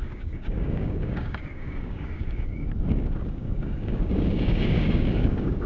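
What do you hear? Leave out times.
Airflow buffeting the microphone of a pole-mounted camera during a tandem paraglider flight.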